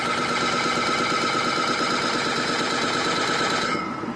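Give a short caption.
Onan Marquis 5500 RV generator being cranked by its electric starter on a cold start.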